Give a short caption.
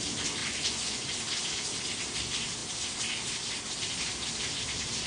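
Heavy rain falling steadily, with drops splashing off a nearby roof edge. Thunder rumbles several times through it.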